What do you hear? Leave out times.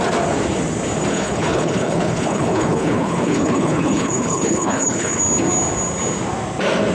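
Container freight train's loaded flat wagons rolling past close by.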